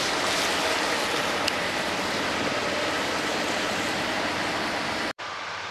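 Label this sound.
ambient noise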